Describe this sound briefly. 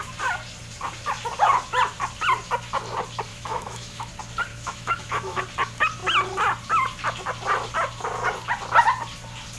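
One-month-old Shih Tzu puppies crying.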